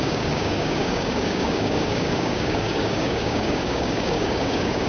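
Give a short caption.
Steady rush of a muddy river's current flowing past the bank.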